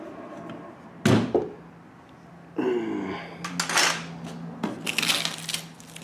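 A sharp crack about a second in, then scraping and crackling as a wax-paper-wrapped wood clamping block is pried off a cured epoxy joint with a scraper blade.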